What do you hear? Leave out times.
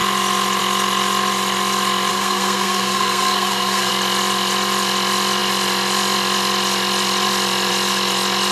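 Jeep Wrangler engine idling at about 750 rpm while its engine-driven on-board air compressor runs under load, charging a 6-gallon air tank toward 140 psi.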